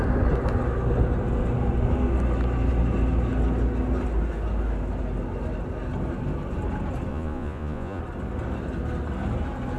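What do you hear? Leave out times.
Off-road truck engine running under way, heard from the open back, with rumble and wind noise.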